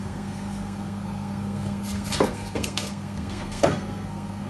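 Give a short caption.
A steady low hum.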